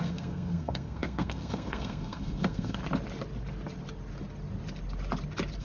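Hands handling the fabric rim of a spring-loaded pop-up grow bag: scattered rustles and sharp clicks at an uneven pace, with two louder clicks about half a second in and another near the end.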